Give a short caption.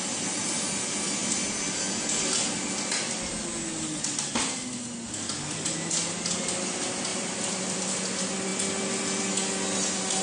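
Electric juicer running, its motor whirring steadily as carrots are pushed down the chute and shredded. The motor's pitch drops and shifts several times as the load changes.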